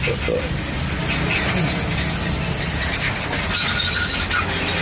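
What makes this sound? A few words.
spray nozzle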